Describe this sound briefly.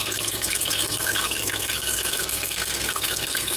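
Aquarium water trickling and dripping steadily, a continuous fine splashing hiss with many small drips.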